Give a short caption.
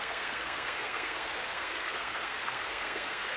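Steady rush of a shallow creek and its small waterfall.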